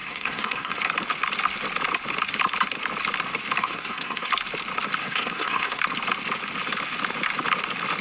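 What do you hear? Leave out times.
Wood fire crackling in a fireplace: a dense, irregular run of small sharp crackles over a soft hiss, with a few louder pops.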